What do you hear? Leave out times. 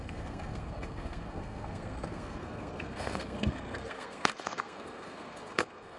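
Street ambience.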